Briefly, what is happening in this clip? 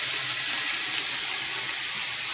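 Yellowfoot mushrooms and garlic frying in oil in a pan: a steady sizzle with faint crackling.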